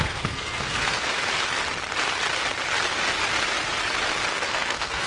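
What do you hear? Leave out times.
Heavy rain pelting the Dyneema fabric of a Zpacks Altaplex tent, heard from inside, a dense, steady hiss of drops with wind gusting against the shelter. The rain is driving hard enough to splash in through the gap at the storm flap.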